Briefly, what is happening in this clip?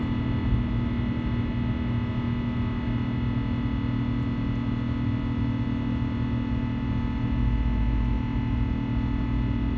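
Rolls-Royce Trent XWB turbofan of an Airbus A350-900 at take-off thrust, heard inside the cabin through the take-off roll and initial climb.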